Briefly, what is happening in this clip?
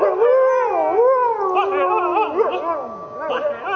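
Wolf pack howling: red wolves joined by gray wolves.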